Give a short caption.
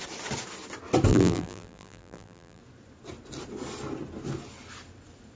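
Rustling and handling noise from someone moving about a cluttered storeroom with a handheld camera.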